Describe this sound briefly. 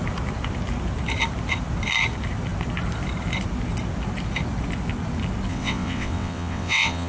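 A cat eating from a bowl: irregular short crunching clicks as it chews, some in quick clusters.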